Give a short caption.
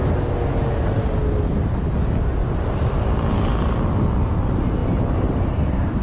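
Car driving along a city street: a steady low rumble of engine and road noise.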